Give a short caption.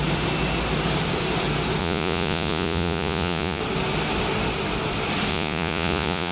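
Boeing 787 Dreamliner's Rolls-Royce Trent 1000 turbofans running at idle as the airliner taxis in to the gate: a steady jet rumble and rush with a high whine held on one pitch.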